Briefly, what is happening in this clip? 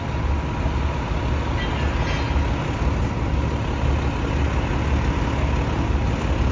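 Heavy diesel vehicles idling in street traffic: a steady low engine rumble with a steady whine held throughout.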